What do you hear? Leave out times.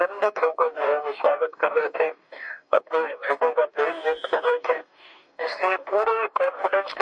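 A man giving a speech in Hindi into a handheld microphone, amplified through horn loudspeakers, with a few short pauses.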